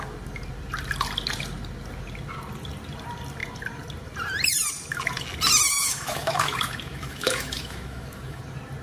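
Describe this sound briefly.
Water splashing and dripping into a plastic basin as a baby monkey is washed by hand: irregular small splashes and drips.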